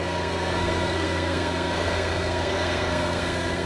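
Engine running steadily, a constant low hum with a thin, even whine above it.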